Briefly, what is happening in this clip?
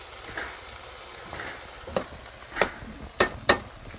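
Metal ladle and cooking pot clinking and scraping as rice is put into a pot on a gas stove and stirred.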